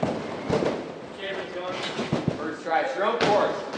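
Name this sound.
buzzer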